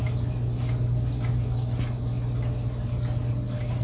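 Howard Miller 'Jennison' pendulum wall clock ticking steadily, about two ticks a second, over a steady low hum. A single sharper click sounds near the end.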